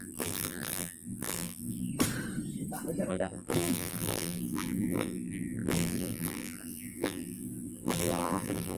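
Long-handled oil palm harvesting blade chopping into the frond bases of a palm trunk: about nine sharp, irregular chops, some close together and some a second or more apart.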